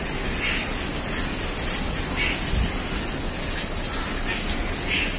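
Marker pen writing on paper: faint, irregular scratching strokes as letters are drawn.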